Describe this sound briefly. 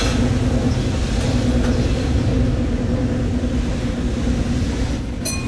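Stadler GTW diesel multiple unit running under way, heard from the driver's cab: a steady low rumble of engine and wheels with steady engine tones.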